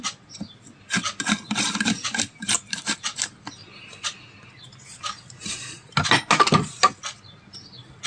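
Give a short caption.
Hands working wires and push-on terminal connectors on the back of an alternator resting on cardboard: scattered small clicks, knocks and rubbing of metal and plastic.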